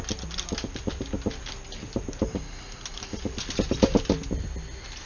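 A kitchen knife scoring the scaled skin of a whole white bass, heard as quick irregular scratching and clicking strokes in clusters, thickest about two and four seconds in.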